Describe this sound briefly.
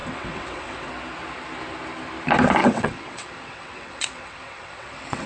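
Scissors snipping thin craft wire, with short clatters as the tool and small pieces are handled on the table. A few single sharp clicks.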